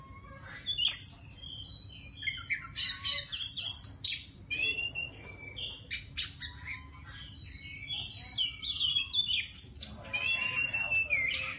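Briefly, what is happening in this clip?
Caged male oriental magpie-robin singing to call a mate: a varied run of clear whistles, quick rising and falling notes and short harsh, clicking notes, over a low steady hum.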